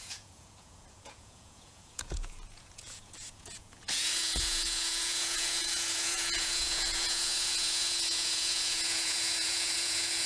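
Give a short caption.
Electric drill driving a pad from a 3M headlight restoration kit on a plastic motorcycle windscreen.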